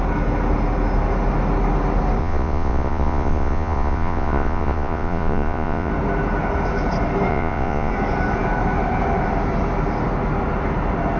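Bombardier B-series electric multiple unit running, heard from inside the carriage: a steady rumble of wheels on track with a steady hum over it.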